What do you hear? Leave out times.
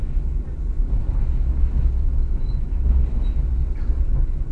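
Passenger train running along the track, heard from inside the carriage as a steady low rumble.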